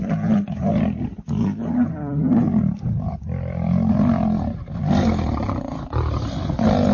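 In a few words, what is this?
big cat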